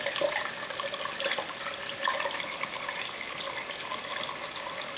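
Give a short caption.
Thin stream of tap water running from a bathroom faucet into the sink, with small irregular splashes and drips as a cat laps at the falling stream. Faint and steady throughout.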